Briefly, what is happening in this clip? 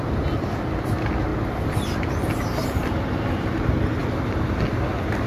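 Slow, jammed traffic in a crowded parking lot: car and van engines running, with voices in the background.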